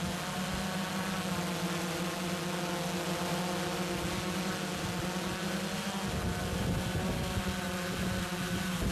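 Multirotor drone's propellers and motors running with a steady pitched whine, heard up close from the drone's own microphone; the pitch shifts slightly and a low rumble comes in about five and a half seconds in.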